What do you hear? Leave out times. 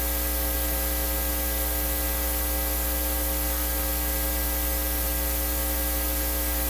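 Steady electrical mains hum with a ladder of higher buzzing overtones and a hiss underneath.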